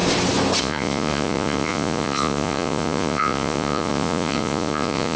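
A few faint ticks and light taps as a silicone spatula scrapes ketchup out of a stainless steel measuring cup into a glass bowl, over a low steady hum.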